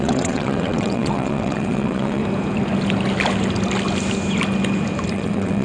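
Steady quiet lakeside ambience: small waves lapping at the bank under a steady low hum, with a few faint ticks.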